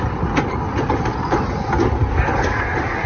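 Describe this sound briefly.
Steam-hauled passenger train running on the rails.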